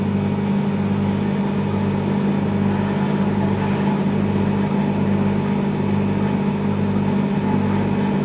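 A steady low hum that pulses evenly, a little faster than once a second.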